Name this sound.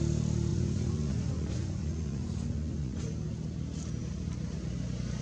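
vehicle engine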